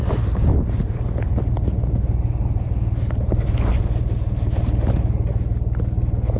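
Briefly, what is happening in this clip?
Wind buffeting the microphone, a steady low rumble, with scattered light clicks and knocks on top.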